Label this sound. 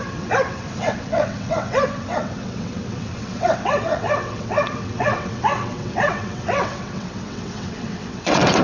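dog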